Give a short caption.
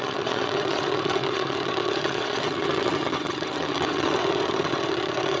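Engine of an 'ojek galang' load-carrying motorcycle, fitted with a wooden frame, running steadily as the bike is ridden along a muddy trail, heard from the rider's seat. The note stays even throughout, dipping slightly in loudness a couple of times.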